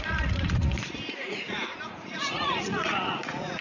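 Distant shouts and calls of young players and onlookers across an outdoor football pitch, with a low rumble on the microphone that stops about a second in and a few short knocks.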